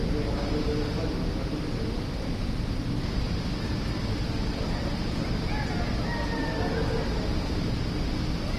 Ascolto il tuo cuore, città, I listen to your heart, city. Several chapters **SCROLL DOWN FOR ALL RECORDINGS** - Early Saturday night with laughing students in the time of COVID19 Soundscape
"Early Saturday night with laughing students in the time of COVID19" Soundscape
Chapter CXXXVIII of Ascolto il tuo cuore, città. I listen to your heart, city
Saturday, October 31st 2020. Fixed position on an internal terrace at San Salvario district Turin.
Start at 00:37 a.m. end at 00:53 a.m. duration of recording 16’00”
Torino, Piemonte, Italia